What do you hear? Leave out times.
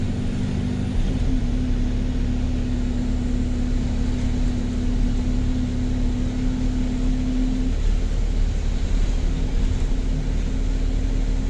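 A single-deck bus's diesel engine heard from inside the passenger cabin, pulling along under load with the noise of a burst turbo exhaust.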